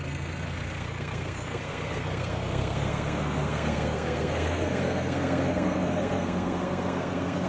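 Tractor diesel engine running steadily, getting gradually louder, with a shift in its note about four and a half seconds in.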